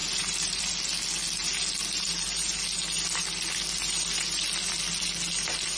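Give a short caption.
Food deep-frying in hot oil: a steady sizzle dense with small crackling pops.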